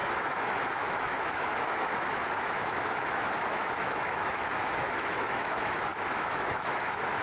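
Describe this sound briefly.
Arena crowd applauding steadily.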